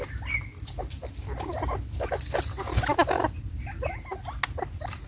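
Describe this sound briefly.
Francolins pecking and scratching at seed on a wooden stump: a constant irregular patter of taps and scuffs.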